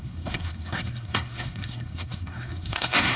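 Scattered clicks and light handling noises from hands working on a Dyson DC07's plastic cleaner head, with a quick run of sharper clicks near the end, over a steady low hum.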